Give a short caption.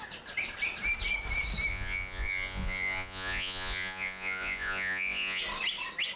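Several caged songbirds singing at once: a dense, continuous tangle of rapid chirps, whistles and trills.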